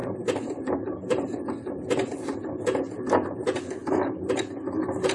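Electric sewing machine stitching slowly at its minimum speed on a zigzag stitch. The needle clacks nearly four times a second over a steady motor hum.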